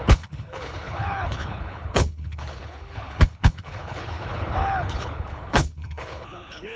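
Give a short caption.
Mortar firing rapidly for effect.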